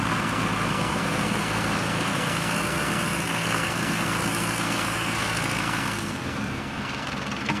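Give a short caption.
Tractor diesel engine running steadily under load while pulling a rotary tiller through flooded paddy mud.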